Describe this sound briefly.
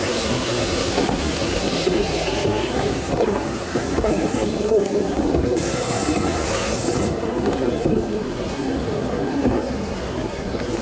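A steam-hauled passenger train rolling past close by: S15 class 4-6-0 No. 30506, its tender and coaches, with steady wheel-and-rail noise and clicking over rail joints.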